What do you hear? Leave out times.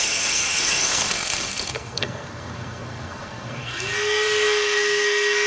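StepCraft D600 CNC router spindle.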